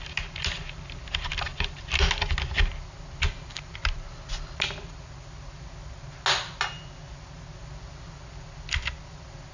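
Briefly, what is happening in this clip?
Vintage Cherry MX Blue switches on an HMC C386SX keyboard clicking as keys are pressed one at a time.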